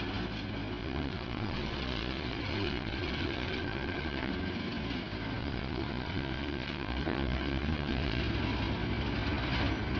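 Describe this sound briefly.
Forklift engine running steadily as the truck drives and manoeuvres, with a few sharp metallic clicks and clanks from the truck and its load.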